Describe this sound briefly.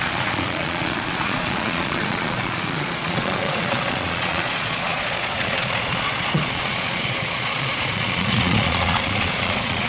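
Model railway train running steadily along the track, a continuous rolling and motor noise that swells a little in places.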